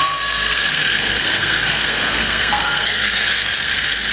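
Battery-powered plastic toy train running on its track, its motor and plastic gears making a steady whirring clatter.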